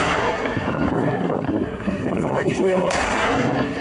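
Self-propelled howitzer firing: one sharp blast about three seconds in, trailing off in a short rumble.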